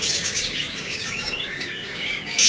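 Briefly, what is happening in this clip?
Budgerigars chattering in a dense, continuous high warble, with wing flapping during a scuffle on a perch.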